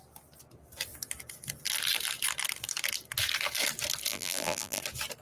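Foil wrapper of a Topps Fire baseball card pack being torn open and crinkled by hand, a crackling rustle that starts about a second in and stops shortly before the end.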